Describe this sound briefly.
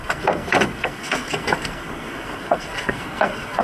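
Hand tools and steel suspension parts clinking and knocking as a car's front lower control arm is worked loose.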